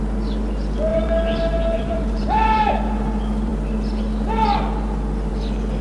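A parade-ground drill command shouted in drawn-out syllables: one long held note, then two short, higher, louder barked calls.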